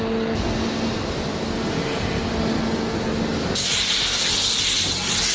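Heavy industrial machinery running with a steady hum. About three and a half seconds in it cuts abruptly to a louder, continuous hiss.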